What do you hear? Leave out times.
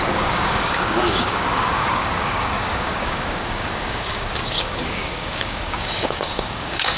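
Steady outdoor background noise.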